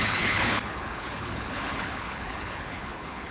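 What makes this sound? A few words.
street traffic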